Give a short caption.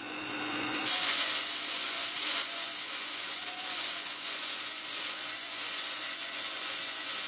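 MIG welder arc welding steel tubing: a continuous frying crackle, with a steady low hum beneath.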